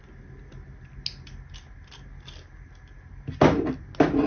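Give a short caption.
Small metal clicks and clinks as a CX5 lock cylinder is taken apart by hand, a slim metal tool tapping and pushing at its pins.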